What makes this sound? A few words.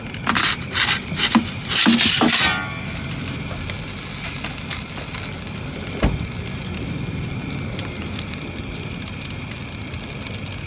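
pizza peel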